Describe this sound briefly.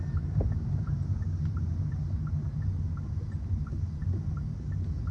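Deep, steady engine rumble of motorcycles rolling at low speed.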